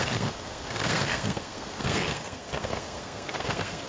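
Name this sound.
footsteps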